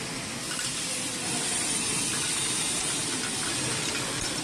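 High-speed chain-type candy forming machine running: a steady hiss with a few sharp clicks.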